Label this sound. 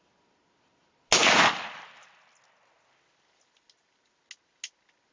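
gunshot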